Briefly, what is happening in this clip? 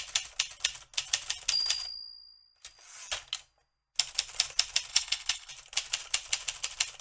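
Manual typewriter typing in quick runs of sharp key strikes, with short pauses between runs.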